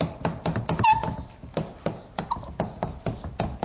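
Chalk writing on a blackboard: a quick run of sharp taps and short scrapes as letters are formed, about five a second, with a brief high squeak about a second in.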